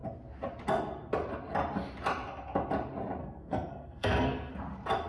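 Short metal clicks and knocks, a few each second, with a louder knock about four seconds in, as a crescent wrench tightens the flex water-line nuts on an electric water heater's fittings.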